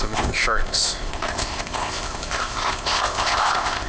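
Trading cards being flipped off a hand-held stack one by one, a run of quick, irregular flicks and soft clicks as card slides over card.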